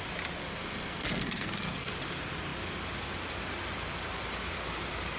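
Toyota Land Cruiser VX 80 turbo diesel engine, swapped into a 1980 Land Cruiser hardtop, idling steadily. About a second in, a car door is shut once with a loud slam.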